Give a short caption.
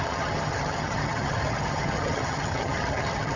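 Steady wind on the microphone.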